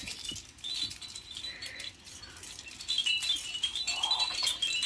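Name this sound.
rattle toy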